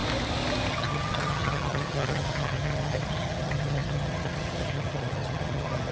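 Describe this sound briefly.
A street stock race car's engine running steadily at low speed, cruising slowly on a victory lap.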